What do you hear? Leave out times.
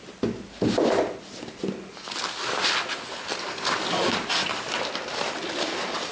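Cardboard packaging handled and opened by hand: a string of sharp knocks, taps and scrapes against the box, with rustling as the contents are slid out.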